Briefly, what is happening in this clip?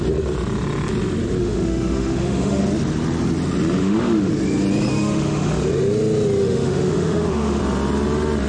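Motorcycle engine heard on board while riding.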